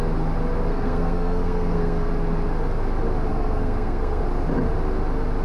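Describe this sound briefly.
Electric 4x4 recovery winch running, a steady motor whine over a low hum as it draws in the line to pull a dead vehicle up the hill.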